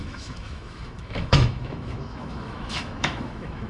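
Door clunks from a fire rescue truck's crew cab being opened: a loud latch clunk about one and a half seconds in, then two lighter knocks near the end, over a steady low hum.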